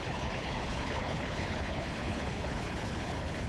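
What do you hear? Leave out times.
Container freight train rolling past: a steady rumble and clatter of the wagons' wheels on the rails.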